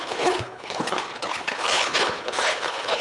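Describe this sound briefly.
Inflated latex modelling balloons squeaking and rubbing against each other in irregular strokes as they are twisted and wedged together by hand.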